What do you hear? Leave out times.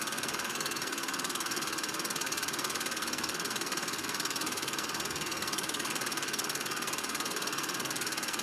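Film projector running steadily: a continuous mechanical whir with a fine rapid clatter, unchanging throughout.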